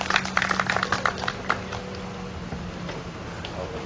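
Crowd applauding with scattered hand claps that die away about two seconds in, leaving a steady low hum.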